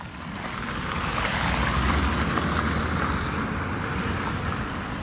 Soundscapes > Urban
Car passing Recording 30
Cars, Road, Transport